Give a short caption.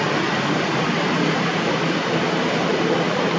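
Steady, even hiss of background noise with no distinct events.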